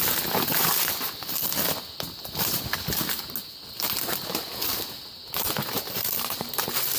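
Footsteps crunching and rustling through dry leaf litter, in uneven runs of steps with a couple of short lulls between.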